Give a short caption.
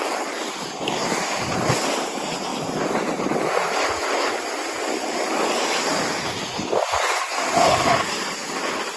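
Wind buffeting the microphone together with the scraping hiss of edges sliding over packed snow during a run downhill, swelling and easing in repeated surges.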